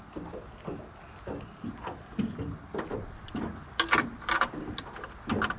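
Irregular hollow knocks and clunks from inside an aluminium jon boat, with a cluster of sharper clicks about three and a half seconds in, over a low rumble of wind on the microphone.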